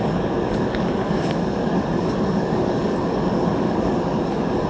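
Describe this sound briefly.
Steady rumbling noise of a moving vehicle, with a few faint clicks.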